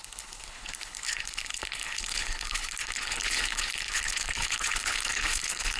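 Snowboard sliding over snow: a hiss of the board's base and edges, with faint crunchy ticks, that grows louder about one and a half seconds in.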